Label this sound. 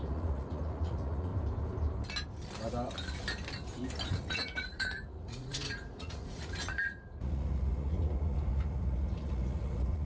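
charcoal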